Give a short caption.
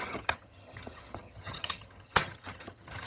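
A DVD box set's packaging being unwrapped and opened by hand: irregular rustling with scattered sharp clicks and taps.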